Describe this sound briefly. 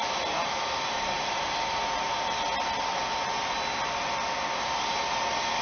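Handheld hair dryer blowing steadily on the skin to dry freshly sprayed tanning solution, with a thin steady whine in the airflow.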